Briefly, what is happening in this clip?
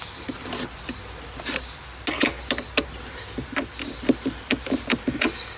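Small spanner clicking and clinking on a car battery terminal clamp as its nut is tightened, in irregular sharp clicks with short gaps between.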